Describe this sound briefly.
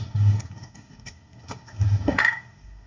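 Hands working a banana leaf and a metal spoon in a bowl while filling a botok packet: leaf rustling, spoon scraping, and scattered sharp clicks.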